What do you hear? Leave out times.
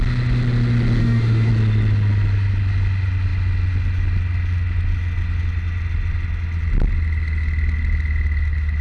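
Motorcycle engine running under way with rushing wind.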